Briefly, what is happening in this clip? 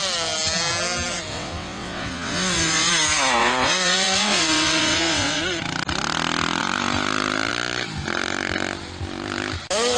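Small two-stroke motocross bike engines revving hard, the pitch climbing and dropping again and again as the riders throttle on and off and shift through the gears. The sound changes abruptly a few times.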